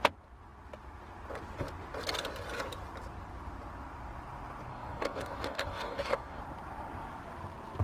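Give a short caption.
Someone moving about inside a parked car, with the engine off. A few sharp knocks and clicks of interior trim being handled ring out over a low steady background hum.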